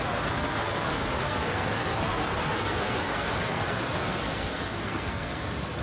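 Waterfall rushing over rock: a steady, even wash of water noise that eases slightly in the second half.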